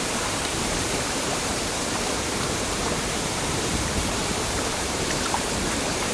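Steady rushing noise of choppy open water and wind, heavy in low rumble, with no distinct motor whine from the radio-controlled racing boat.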